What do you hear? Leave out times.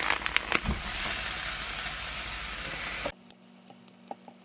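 Chopped kimchi and mushrooms frying in olive oil in a white frying pan, a steady sizzle.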